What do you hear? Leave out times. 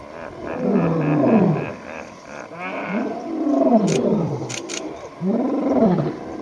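Male lion roaring.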